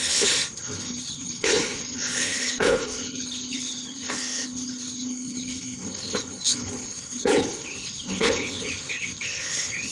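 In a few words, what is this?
pestle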